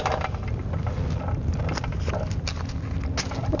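A plastic vapor barrier sheet and the masking paper under it rustling and crinkling as it is smoothed flat by hand and its corners are taped down, with scattered small clicks and taps.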